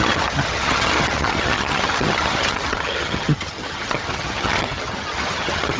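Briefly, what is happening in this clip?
Steady rain.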